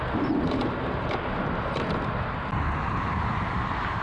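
Steady wind noise on the microphone and water lapping around a kayak on choppy water, with three sharp clicks or knocks of gear being handled in the first two seconds, about half a second apart.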